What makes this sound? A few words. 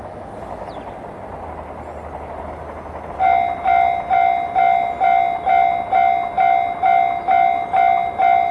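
level crossing alarm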